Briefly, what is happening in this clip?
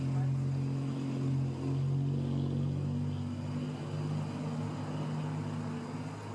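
A motor vehicle's engine runs close by.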